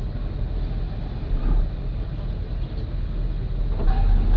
Nangan Township, Taiwan - On a yacht
On a yacht, Soon arrived at the pier